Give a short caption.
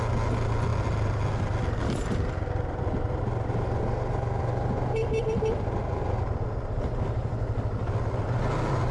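Motorcycle engine running steadily while riding along, with wind rushing over the camera's microphone.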